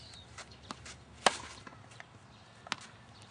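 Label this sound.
tennis racket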